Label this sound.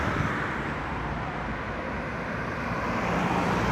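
car traffic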